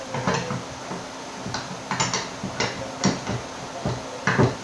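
Parts of a Ruger Mini-14 rifle clicking and knocking against each other as they are fitted together during reassembly: a series of light, irregular clicks.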